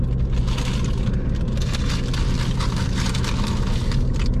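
Steady low hum inside a car with its engine running, with irregular crinkling of sandwich foil and paper wrapping.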